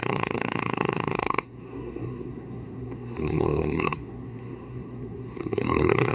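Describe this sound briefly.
A sleeping mastiff snoring.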